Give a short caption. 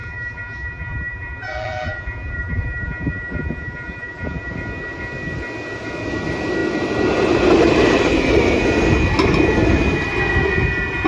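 Level crossing warning bells ringing steadily as a tram approaches.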